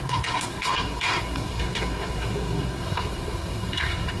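Light plastic clicks and taps from a plastic milk-bottle-style drinking bottle being handled while its top is pulled at. Several come in quick succession in the first second and a half, then a few scattered ones.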